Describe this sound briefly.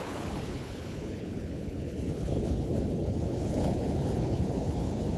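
Ocean surf breaking and washing up a sandy beach, the rush of water swelling louder several times and easing between waves.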